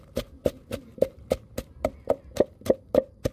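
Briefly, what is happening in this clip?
Pestle pounding chilies, garlic and salt in a mortar.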